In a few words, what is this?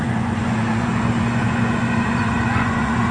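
honking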